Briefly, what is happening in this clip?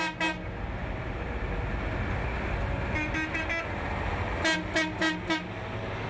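Convoy of heavy diesel dump trucks driving by with engines running, and horns honking in short runs of several toots.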